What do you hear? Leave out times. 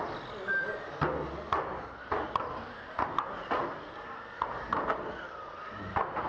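Busy hall sound at a 1/12-scale RC car race: repeated sharp knocks and clatters of cars striking the track barriers, several short high beeps, and indistinct voices echoing in the room.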